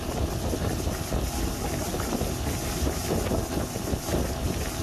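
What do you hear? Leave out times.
Motorboat under way at speed: steady wind buffeting the microphone over the rush of the churning wake and the engine running.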